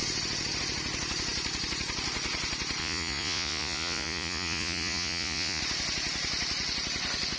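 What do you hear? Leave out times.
Engine-driven circular saw bench ripping timber: the engine runs steadily under load while the blade cuts along the wood with a high hiss.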